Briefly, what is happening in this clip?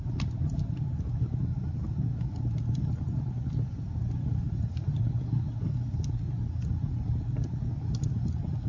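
Wood fire burning in a fireplace.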